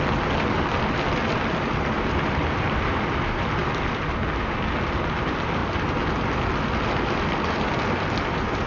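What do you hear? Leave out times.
Steady hissing background noise, even throughout, with a few faint ticks.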